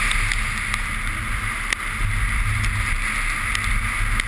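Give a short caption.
A car driven hard on soaked pavement: a steady loud rush of tyre spray and wind, with the engine running underneath, its pitch rising and falling.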